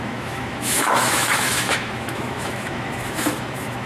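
Handling noise as a wooden steel-rule cutting die and material are positioned on a die cutting press's metal bed: one short sliding swish about a second in, then a faint click near the end.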